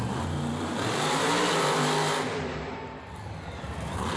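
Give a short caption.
Monster truck's supercharged V8 engine revving hard as the truck drives off, the revs swelling and falling in waves.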